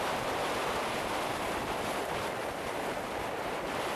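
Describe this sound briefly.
Steady rush of wind and road noise from a scooter riding at speed, with wind buffeting the microphone.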